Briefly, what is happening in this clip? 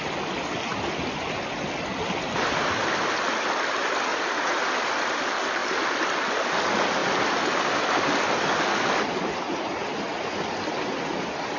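A shallow, rocky river rushing and burbling over stones in a steady wash of water noise.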